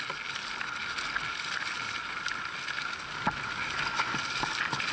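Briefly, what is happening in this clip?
Mountain bike descending a rough dirt trail at speed, heard from a camera on the bike: a steady rattle of tyres, chain and frame mixed with wind, broken by frequent knocks as it hits bumps.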